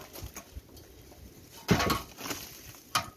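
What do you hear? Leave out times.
Metal ladder being lowered and set against brickwork and scaffolding.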